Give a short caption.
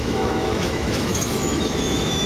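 Amtrak Silver Meteor's single-level passenger cars rolling past at speed: a steady rumble of wheels on rail with clickety-clack.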